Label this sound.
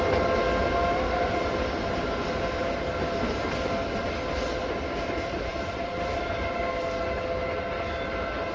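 freight train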